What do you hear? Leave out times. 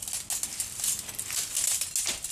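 Irregular sharp knocks, taps and clinks of hand tools working on a window frame, with occasional heavier bumps.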